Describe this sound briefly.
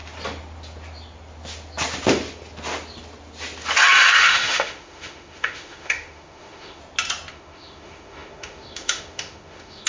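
Hand tools and metal parts clinking and knocking at irregular intervals as the exhaust expansion chamber is unbolted from a 50cc two-stroke pit bike.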